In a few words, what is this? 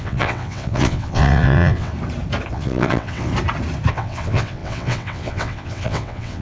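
cow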